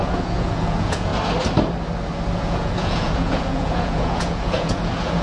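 Automated inspection machine running with a steady low mechanical hum, broken by several sharp clicks or clacks, two near the start and two later on.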